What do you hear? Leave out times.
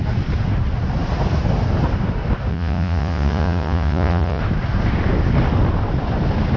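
Wind buffeting an action camera's microphone, with the rush of water off a windsurf board as it accelerates from a standstill to speedsailing pace.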